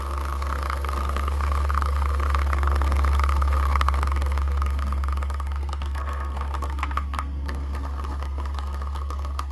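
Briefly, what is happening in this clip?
Personal massager wand's vibration motor humming steadily, pressed against a cardboard holder to shake a sample tube as a makeshift vortex mixer.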